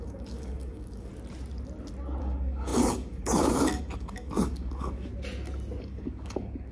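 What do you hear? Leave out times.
A man slurping beef noodle soup.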